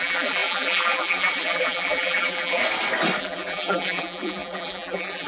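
Steady rushing hiss from a K7 steam ploughing engine, easing off in the second half, with a couple of sharp knocks.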